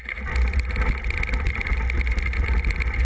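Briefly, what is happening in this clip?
Mountain bike descending a rocky dirt trail, heard from a camera riding on the bike or rider: a heavy, steady low rumble of wind and trail vibration with scattered rattling knocks.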